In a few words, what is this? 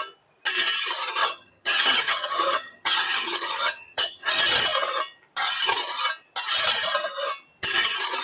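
trowel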